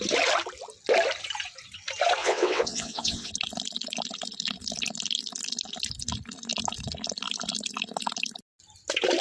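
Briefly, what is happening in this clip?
Water pouring and splashing in several loud surges, with a steadier trickle between them.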